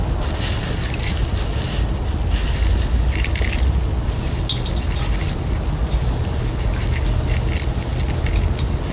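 1/4-20 hand tap being turned in a drilled steel plate, cutting threads with faint, short scraping sounds every second or so over a low steady hum.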